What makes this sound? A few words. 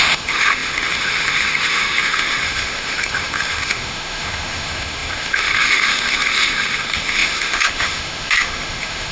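kayak paddle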